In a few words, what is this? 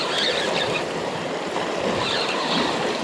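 waves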